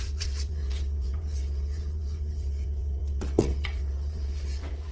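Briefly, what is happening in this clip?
Sandpaper rubbed quickly back and forth by hand over the wooden handle end set in the eye of an axe head, sanding it flush, over a steady low hum.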